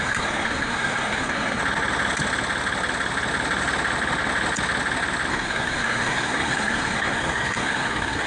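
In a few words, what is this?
diesel engine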